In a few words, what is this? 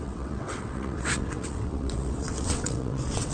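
newspaper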